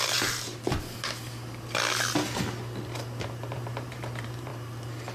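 Two brief scraping, rustling handling sounds as the rifle stock is shifted and the drill bit is set against the cheek piece, with a few light ticks. Under them is a steady low hum.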